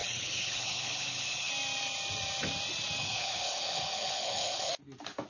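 XLNT 21 V cordless drill driver running at steady speed, driving a self-drilling screw into a steel bar: a loud, even motor whine that starts just after the beginning and cuts off abruptly about a second before the end, followed by a few short clicks.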